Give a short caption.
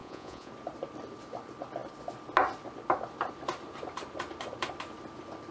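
A kitchen knife chopping red bell pepper on a cutting board: scattered taps of the blade on the board.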